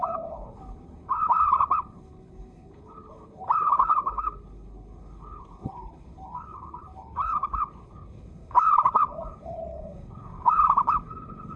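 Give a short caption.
Zebra dove (perkutut) cooing.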